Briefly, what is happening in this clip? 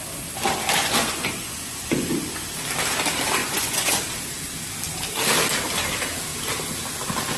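Kitchen handling sounds.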